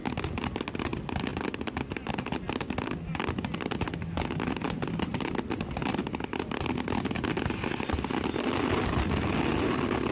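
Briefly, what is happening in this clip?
Fireworks going off in a dense, unbroken run of rapid crackling and bangs.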